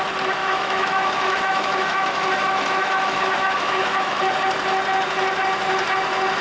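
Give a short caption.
Clausing Colchester engine lathe running under power with its 3-jaw chuck spinning: a steady high whine from the geared headstock over a mechanical hiss.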